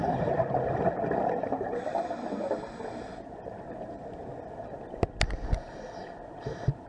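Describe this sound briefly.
Scuba diver breathing through a regulator underwater.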